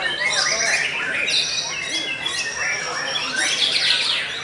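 White-rumped shamas (murai batu) singing, a dense run of overlapping whistles, trills and rising and falling notes with no break.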